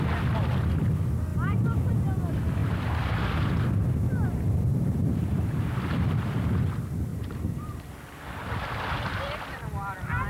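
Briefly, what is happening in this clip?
Wind buffeting the camcorder microphone in a steady low rumble.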